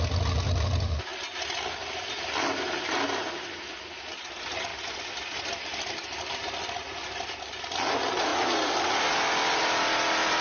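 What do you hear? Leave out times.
V8-engined chainsaw running and cutting through large logs, with two long stretches at high revs under load and a brief drop between them, and quieter running before and after.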